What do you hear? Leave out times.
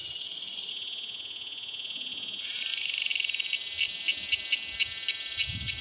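Male cicada's mating call, made with its vibrating timbals: a loud, high-pitched metallic buzz with a rapid pulsing rattle.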